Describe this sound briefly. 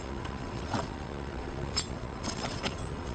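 Metal buckles and adjusters on racing-harness straps clinking and knocking together as the straps are handled and taken out of a cardboard box. A run of light metallic clicks.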